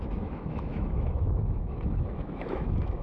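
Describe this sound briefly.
Wind buffeting the phone's microphone in a loud, uneven rumble, over small waves lapping at a sandy shore.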